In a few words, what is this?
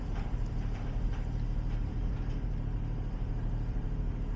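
vehicle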